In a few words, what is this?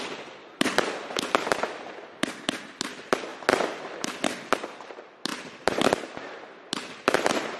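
fireworks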